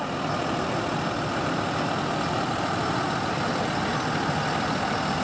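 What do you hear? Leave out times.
Ambulance engine running as the ambulance rolls slowly past.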